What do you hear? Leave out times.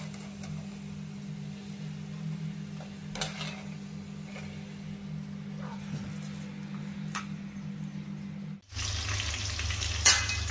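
Oil sizzling in a frying pan while a steel spoon clicks and scrapes against it.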